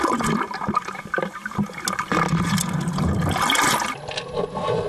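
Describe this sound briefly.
Seawater splashing and sloshing right at the microphone as broken whitewash washes around it in shallow surf.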